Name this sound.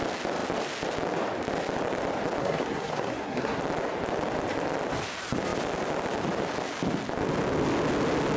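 fireworks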